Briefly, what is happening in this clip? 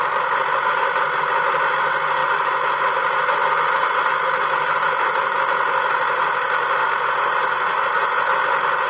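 An engine running steadily, unchanging in pitch and level.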